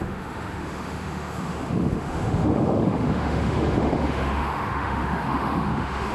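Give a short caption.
Road traffic on a multi-lane road.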